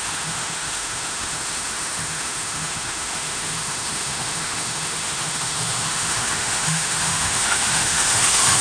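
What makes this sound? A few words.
stream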